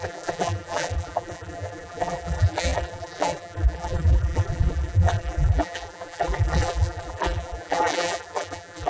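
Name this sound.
scissors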